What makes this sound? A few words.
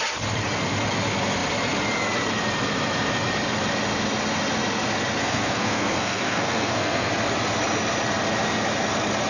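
car engine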